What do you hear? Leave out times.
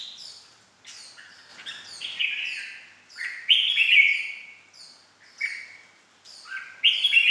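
Red-whiskered bulbul singing.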